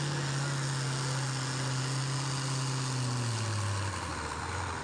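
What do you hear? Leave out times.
Diesel farm stock pulling tractor running flat out under load as it pulls the sled, with a steady engine note.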